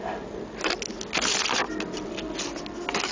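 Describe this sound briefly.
Handling noise.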